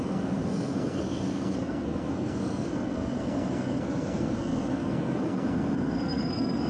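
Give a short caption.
Sydney CityRail C-set double-deck electric train running along the platform, its wheel and motor noise growing steadily louder.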